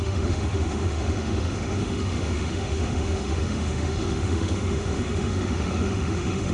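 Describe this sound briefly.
Boat's outboard motor running steadily at an even pitch.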